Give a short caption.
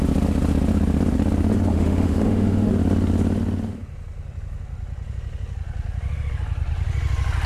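Adventure motorcycle engine running under way.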